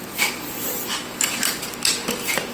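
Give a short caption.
Irregular plastic clicks and knocks from handling the parts of an aquarium wave maker.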